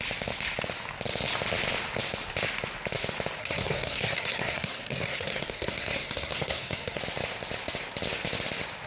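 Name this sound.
firecrackers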